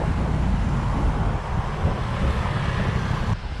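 Steady road traffic noise from motorcycles and cars, with a low rumble of wind, picked up by a camera on a moving bicycle. The hiss thins out abruptly near the end.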